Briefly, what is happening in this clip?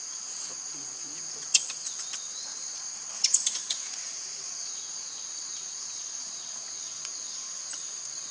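A steady, high-pitched drone of insects, with short, sharp, high calls breaking in now and then, loudest in two clusters.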